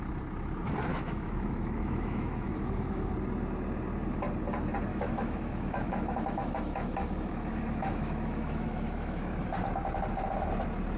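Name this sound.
backhoe loader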